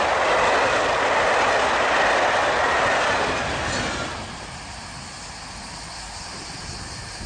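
Passenger train of SNCF coaches running past close by, its wheels rolling on the rails; the noise falls away about four seconds in as the last coach goes by, leaving a much quieter hiss.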